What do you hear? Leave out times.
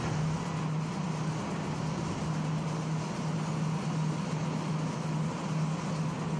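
Steady hum and rushing noise of an AZUR rubber-tyred metro train, heard from inside the car as it draws into a station and stands at the platform. A strong low hum sits under a faint steady tone.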